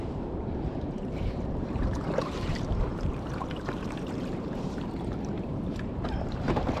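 Sea water sloshing and splashing close to the microphone over a steady rush of wind noise. There are clusters of splashes about two to three seconds in and again near the end.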